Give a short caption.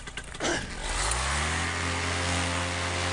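Paramotor engine and propeller running low.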